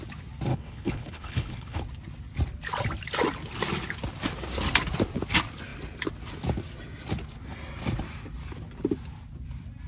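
Rustling with a string of small knocks and a little splashing and trickling water, as a freshly caught crappie is handled by the ice hole. It is busiest and loudest from about three to six seconds in.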